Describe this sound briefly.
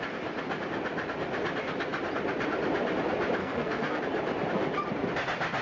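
Steam locomotive chuffing in a fast, even beat.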